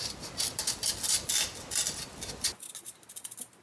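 A kitchen knife paring the skin off a lotus root in a quick run of short scrapes. The scrapes grow fewer and fainter after about two and a half seconds.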